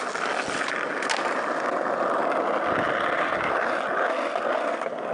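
Skateboard wheels rolling on asphalt, a steady grinding roll with one sharp knock about a second in. It cuts off abruptly near the end.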